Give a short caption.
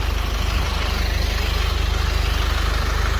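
An engine idling steadily, a constant low rumble with no change in speed.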